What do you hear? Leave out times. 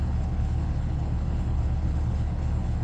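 Air-conditioner condensing unit running with a steady low hum.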